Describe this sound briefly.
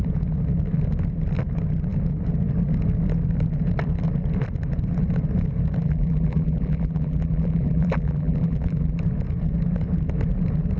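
A motor vehicle's engine running at a steady, unchanging pitch for the whole stretch, with a continuous noisy rush and scattered short clicks.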